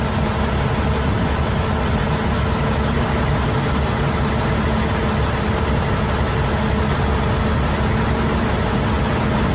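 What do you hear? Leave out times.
Semi truck's diesel engine idling steadily at a truck-stop fuel island while diesel is pumped into its tank, a constant low hum.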